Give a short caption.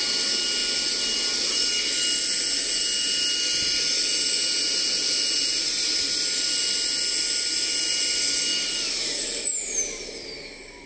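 Makita CL003G 40V max cordless stick vacuum switched on, its motor running with a steady high whine and rush of air.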